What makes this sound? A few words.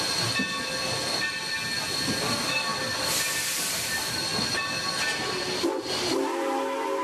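steam locomotive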